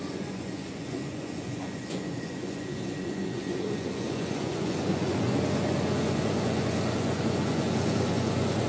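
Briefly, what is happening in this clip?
Multi-head Richpeace embroidery machine running, its row of needle heads stitching with a fast, steady mechanical clatter and hum.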